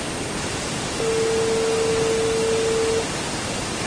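A faint, steady, single-pitched tone held for about two seconds over near silence: the ringing tone of an outgoing call waiting to be answered.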